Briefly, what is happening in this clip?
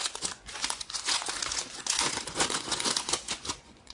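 Foil wrapper of a 2023 Bowman baseball hobby card pack being torn open and crinkled by hand.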